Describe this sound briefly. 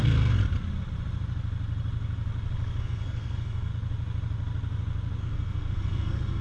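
Cruiser motorcycle engine running while riding in city traffic.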